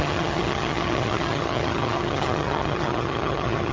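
Steady outdoor rumble and hiss, with faint distant voices now and then.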